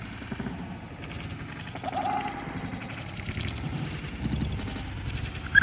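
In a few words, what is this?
dog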